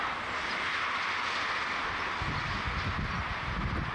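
Boeing 787-8 airliner's jet engines running as it flares to land, a steady hissing jet noise. From about halfway in, wind buffets the microphone with irregular low rumbling gusts.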